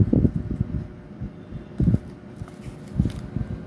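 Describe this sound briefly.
Hands folding and creasing a small paper finger puppet: irregular soft low thumps and faint papery ticks as the paper is pressed and worked between the fingers, over a faint steady hum.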